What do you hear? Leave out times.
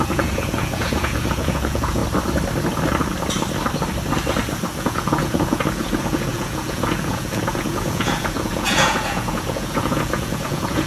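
Tocino boiling in its liquid in a wok: steady, dense bubbling and foaming, with a few sharper pops.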